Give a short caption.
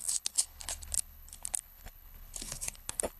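Clear cellophane wrap on a small cardboard cologne box being picked at and peeled off by fingers, crinkling and crackling in irregular bursts with many small sharp clicks.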